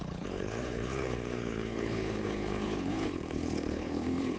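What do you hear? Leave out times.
KTM 250 SX-F dirt bike's single-cylinder four-stroke engine being ridden hard off-road, pulling up a steep hill climb.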